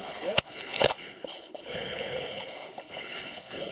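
Hot coolant and steam hissing and spraying from a radiator hose that has popped off a crashed Husqvarna dirt bike. Two sharp knocks come about half a second and a second in.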